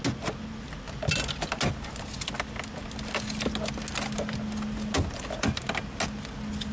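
Plastic clips of a dashboard trim panel snapping and clicking as the panel is pried loose with a pry tool: a string of sharp, irregular clicks, the loudest about five seconds in, over a steady low hum.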